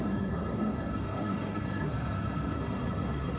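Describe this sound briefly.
Helicopter's turbine engine and main rotor heard from inside the cabin, running loud and steady as the aircraft lifts off and climbs away, with a steady high whine above the dense rotor noise.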